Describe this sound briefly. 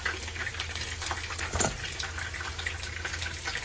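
Chicken pieces frying in oil in a skillet, sizzling and crackling steadily. A few sharp clinks come through.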